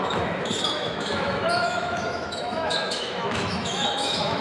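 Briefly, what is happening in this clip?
Basketball game in a gymnasium: a ball bouncing on the hardwood court amid the indistinct voices of players and spectators, echoing in the large hall.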